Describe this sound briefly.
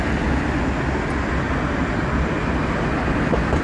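City street traffic: cars driving past on the road.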